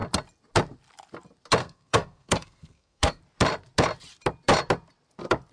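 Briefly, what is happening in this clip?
Meat cleaver hacking whole raw chickens into pieces on a thick wooden chopping block.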